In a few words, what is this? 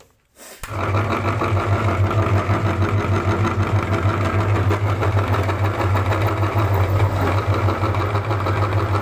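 meat grinder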